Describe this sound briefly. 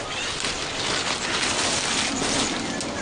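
Grapevine foliage rustling and leaf stems snapping as grape leaves are picked by hand, a faint scatter of irregular soft clicks over a low hiss.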